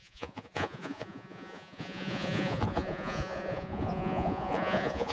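Skateboard wheels rolling on an asphalt road, a steady rumble that comes in about two seconds in and lasts until near the end, after a few clicks and knocks at the start.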